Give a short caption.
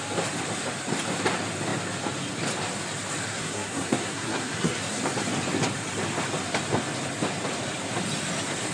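Steam-hauled passenger train heard from an open carriage window.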